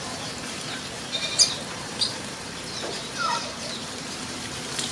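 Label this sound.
goat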